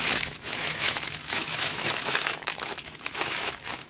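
Tissue-paper wrapping crinkling and crackling as hands squeeze and pull at it, in irregular close-up rustles that grow quieter toward the end.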